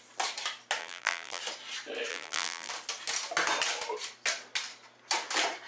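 Reacher grabber tools clicking, scraping and clattering against a small jar and a tiled floor in many quick, irregular knocks. A cat meows loudly near the end.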